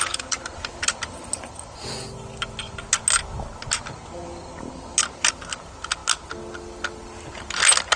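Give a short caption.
Metallic clicks and clinks of .223 Remington cartridges being handled and loaded into a Zastava M85 bolt-action rifle: a scattered string of short sharp clicks.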